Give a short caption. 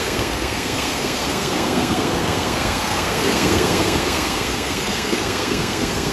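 Small waves washing onto a sandy beach, a steady rush of surf that swells and eases, with some wind on the microphone.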